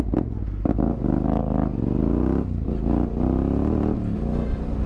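Motorcycle engine accelerating, its pitch climbing in a few rising sweeps as it pulls through the gears, over a steady low rumble.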